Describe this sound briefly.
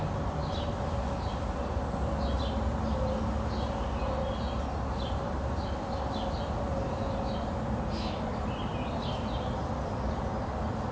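Several small birds chirping in short, scattered calls over a steady low rumble.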